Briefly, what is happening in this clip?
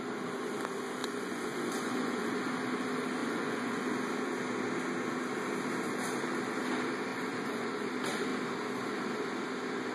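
A motor runs steadily, giving an even mechanical hum with a low tone, and a few faint ticks sound over it.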